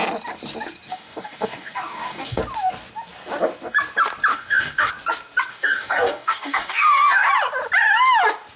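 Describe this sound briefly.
Litter of two-week-old Rottweiler puppies growling and squealing in short, pitch-bending cries.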